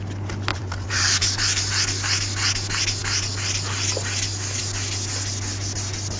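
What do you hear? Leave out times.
Hand wet-sanding of a car fender's single-stage paint with 2500-grit paper on a sanding pad.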